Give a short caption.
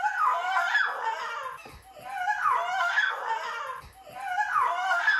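A young woman laughing hard in high-pitched, breathy fits.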